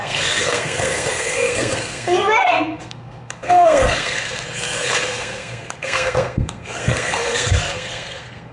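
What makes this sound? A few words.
RC car motor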